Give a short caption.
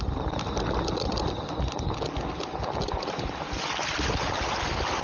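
Fat-tyre e-bike ridden along a dirt track.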